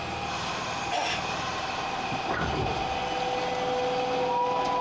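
Inside a Nagoya Municipal Subway 5050-series train: a steady electrical hum and whine, with two knocks about a half and two seconds in. Near the end a motor tone begins to rise.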